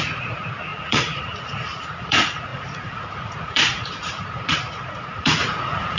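Machete chopping into a tree trunk: seven sharp strikes, roughly one a second, with slightly uneven spacing.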